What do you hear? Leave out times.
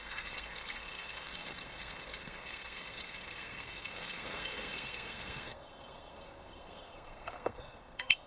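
A metal clank.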